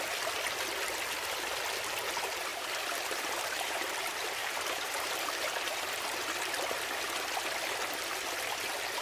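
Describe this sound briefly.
Small brook running over rocks in little cascades: a steady rushing and splashing of water, mostly a high hiss with little low rumble, unchanging throughout.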